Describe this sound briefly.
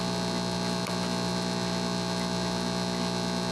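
Steady electrical hum made of several fixed tones, with a few isolated sharp clicks scattered through it.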